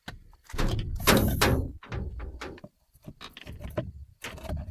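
A run of knocks and scraping rustles from things being handled and moved, the loudest a rough scrape about a second in.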